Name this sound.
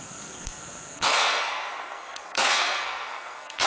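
revolver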